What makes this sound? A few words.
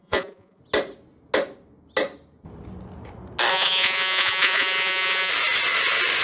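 hammer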